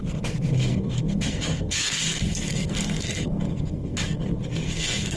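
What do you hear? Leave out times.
Dry roasted vermicelli rustling and crunching as a cutlet is pressed and rolled in it by hand.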